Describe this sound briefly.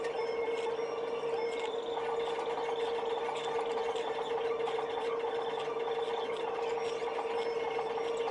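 A machine's steady hum.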